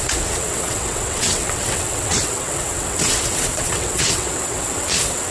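Steady high-pitched insect drone, with short, sharp cutting strokes about once a second from a hand blade slashing through weeds and ferns.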